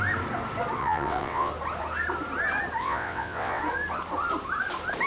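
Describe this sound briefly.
A litter of young Dalmatian puppies whimpering and squeaking.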